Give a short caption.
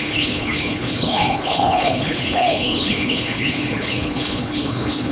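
Birds in a morning chorus.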